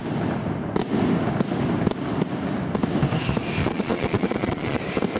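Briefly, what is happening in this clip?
Aerial fireworks display: dense volleys of shells launching and bursting, with rapid bangs and crackling.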